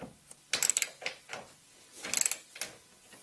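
Ratchet wrench clicking in short runs, four in all, as a harness mounting bolt is wound into the threaded chassis floor.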